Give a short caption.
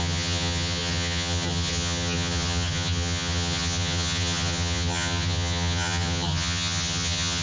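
Pork slices sizzling in hot oil in a carbon-steel wok, stirred and scraped with a metal ladle that knocks against the pan now and then. A steady low rumble runs underneath.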